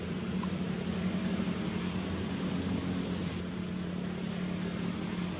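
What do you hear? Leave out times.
Steady background noise with a continuous low hum, like a distant motor, and no clear monkey calls.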